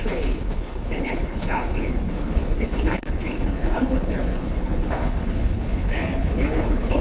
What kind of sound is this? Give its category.
Soundscapes > Urban